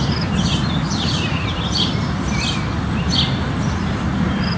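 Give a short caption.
Small birds chirping and twittering.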